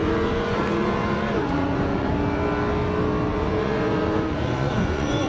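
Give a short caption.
Lamborghini Huracán V10 at full throttle, heard from inside the cabin.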